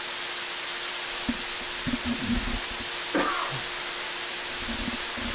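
Wet concrete being pushed with a rake and struck off with a screed board: faint, irregular low scrapes and knocks under a steady hiss and a faint hum.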